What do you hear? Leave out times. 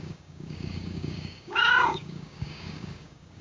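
Domestic cat purring steadily while being stroked, with four short meows that rise and fall in pitch.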